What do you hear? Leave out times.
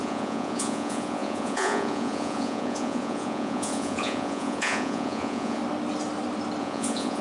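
Bath water splashing and sloshing as a balsa lure is pulled through it on a short monofilament line.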